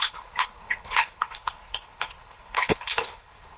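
A small round of cheese being unwrapped by hand: a run of irregular, sharp crinkles and clicks from its wrapper that stops near the end.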